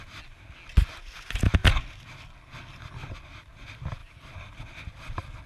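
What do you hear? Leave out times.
Irregular scraping and crunching of a child's red plastic snow shovel being handled in snow, mixed with snowsuit fabric rubbing against the body-worn camera, with a few knocks.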